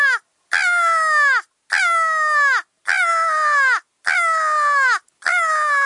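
A human voice mimicking a crow: six harsh, drawn-out caws, about one a second, each dropping in pitch at its end.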